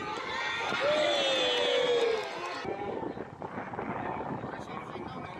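Football spectators' voices: a sharp knock about half a second in, then one long drawn-out shout that falls slightly in pitch, followed by a lower murmur of crowd chatter.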